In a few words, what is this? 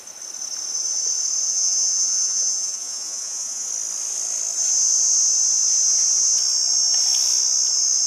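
insects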